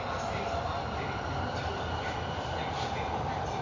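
Steady running noise inside a Bangkok Purple Line metro car moving along the elevated track, an even rumble and hum with faint clicks from the wheels.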